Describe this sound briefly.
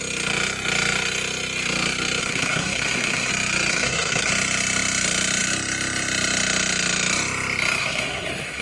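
HIGHTOP PC08 mini excavator running steadily while its bucket digs into the soil.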